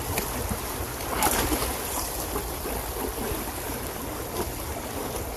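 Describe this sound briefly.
Shallow stream rushing steadily over stones, with a low rumble underneath and a few faint knocks.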